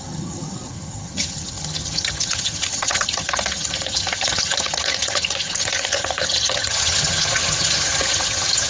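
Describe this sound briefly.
Whole spices in hot oil in an aluminium kadai crackling with scattered sharp pops.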